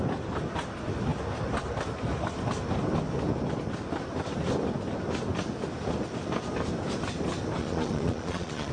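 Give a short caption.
Narrow-gauge (1 ft 11½ in) train running along the line: a steady noise of wheels on the track.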